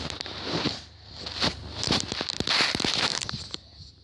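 Crackling, rubbing and knocking of handling noise on a phone microphone, as clothing and hands brush and bump against it during a scramble. The denser rustling comes in the middle.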